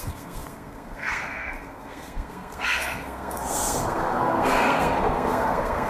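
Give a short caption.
A person's breathing.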